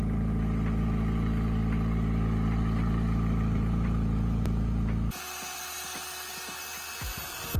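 McLaren 600LT's twin-turbo V8 idling steadily through its top-exit exhausts. About five seconds in, it gives way to the quieter, steady running of an electric paint polisher.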